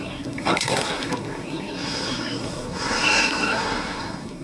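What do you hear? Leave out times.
A person's loud breaths.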